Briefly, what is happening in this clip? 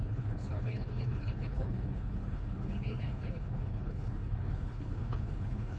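A car idling with a steady low hum, heard from inside the cabin.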